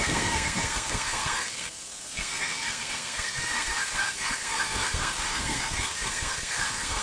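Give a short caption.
Electric chainsaw running under load, its chain cutting a long shallow groove into a hardwood board, with a steady motor whine and rasping cut.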